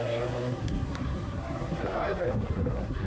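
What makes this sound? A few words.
wind noise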